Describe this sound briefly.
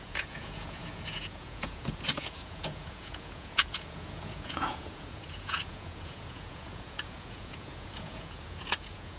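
Small scissors snipping through stiff, glued book-paper papier-mâché, with the crackle of the dried paper form being handled.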